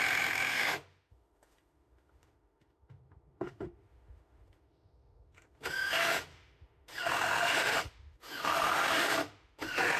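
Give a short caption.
Cordless impact driver driving screws into the wooden panels at the metal corner brackets.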